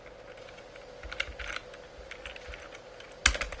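Computer keyboard typing: scattered soft keystrokes, with a sharper key press about three and a half seconds in.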